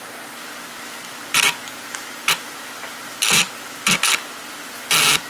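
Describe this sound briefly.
Mechanical noise from a Sony A9 camera and its lens.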